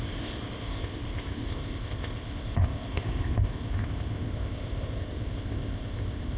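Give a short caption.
Small flat-bottom boat's engine running steadily as the boat pushes through mud and marsh grass.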